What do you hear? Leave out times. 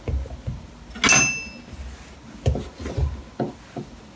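Kitchen handling on a wooden cutting board: long eggplants set down and shifted with a few soft knocks.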